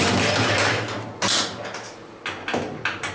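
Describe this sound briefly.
Cordless drill-driver with a number two Phillips bit backing out the steel hinge screws of a dryer door, running in several short bursts with brief pauses between them.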